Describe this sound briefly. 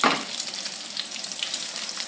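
Egg-battered flounder fillets sizzling and crackling as they shallow-fry in very hot canola oil.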